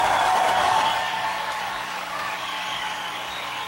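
Concert audience applauding and cheering, with a few high whistles, fading steadily away.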